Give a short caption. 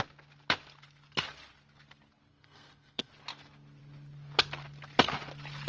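Ice being chipped with a hand tool: about a dozen sharp, cracking strikes at irregular intervals, with a glassy clink as chips break off.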